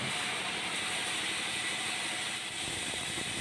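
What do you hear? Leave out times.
Sawmill band saw running steadily, powered by its stationary engine, while a balsa log is fed into the blade: a constant mechanical din with a high steady whine.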